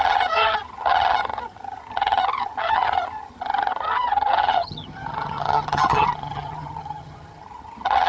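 Greater sandhill cranes calling in flight: a series of short rolling, rattling bugle calls, often in quick pairs, from a flock coming in to roost.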